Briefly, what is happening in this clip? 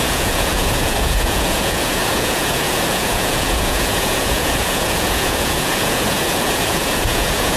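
Mountain waterfall plunging into a rock pool: a steady, dense rush of falling water.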